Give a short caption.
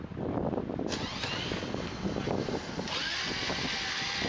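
A winch hauling under load as an overturned off-road 4x4 is pulled back onto its wheels.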